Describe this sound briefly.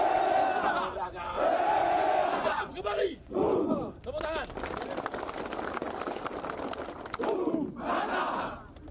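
A large group of soldiers chanting and shouting a unit yell in unison.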